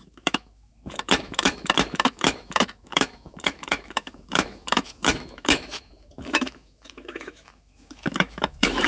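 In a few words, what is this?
kick starter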